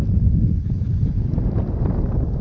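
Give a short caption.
Wind buffeting an action camera's microphone as a bicycle descends a steep hill at speed.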